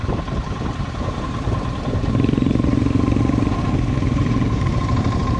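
Royal Enfield Himalayan's 411 cc single-cylinder engine running under way, heard from the rider's own bike; it grows louder a little over one and a half seconds in and holds there.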